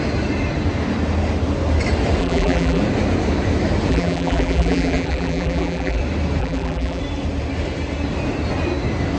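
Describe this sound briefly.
A freight train of multilevel autorack cars rolling past close by: a steady, loud rumble and rattle of steel wheels on rail, with a few sharp clicks as the wheels cross rail joints.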